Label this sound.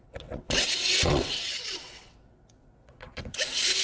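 cordless drill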